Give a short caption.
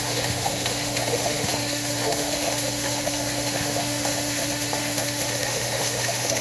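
Steady trickling, water-like noise with a low, constant hum underneath, unchanging throughout.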